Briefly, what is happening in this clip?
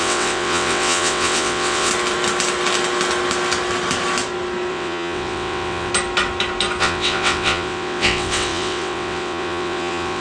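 Stick (shielded metal arc) welding.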